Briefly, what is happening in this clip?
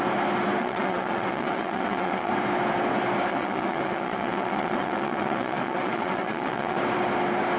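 Toaster reflow oven running at reflow heat, heating element on: a steady low hum with an even hiss underneath.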